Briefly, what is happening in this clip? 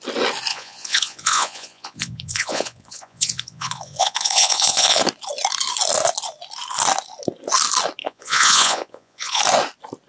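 Close-miked crunching and chewing of crispy yam chips: irregular crackling bites and chews.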